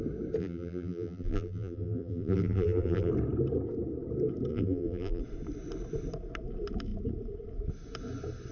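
Muffled, low rush of moving water, with a scatter of small sharp clicks.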